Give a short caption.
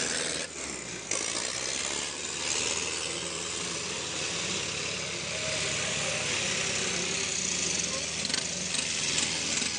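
Tractor diesel engines of a New Holland 5620 and a Sonalika, running hard under full load while chained together in a tug-of-war, with tyres scrubbing on the tarmac.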